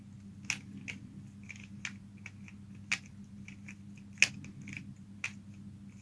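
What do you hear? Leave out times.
Plastic pyraminx puzzle being turned by hand: a dozen or so faint, irregular clicks as its faces are twisted.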